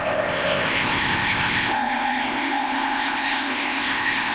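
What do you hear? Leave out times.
Electric locomotive and a long train of passenger coaches passing at speed.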